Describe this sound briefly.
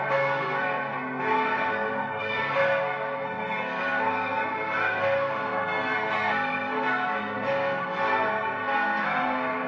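Five swinging church bells of St. Ottilien Archabbey (bells 2, 4, 5, 6 and 8, tuned a°, c♯′, e′, f♯′, a′) ringing together in a full peal, their strokes overlapping into a steady, continuous chord.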